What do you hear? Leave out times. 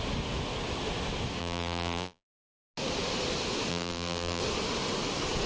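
Rushing water of a rocky mountain stream cascading and splashing over boulders, a steady dense rush.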